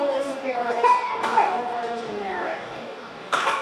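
People's voices, with long, smoothly gliding pitch, and a single sharp cough near the end.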